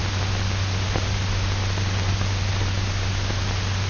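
Steady hiss and low hum of an old film soundtrack's noise floor, with a couple of faint clicks.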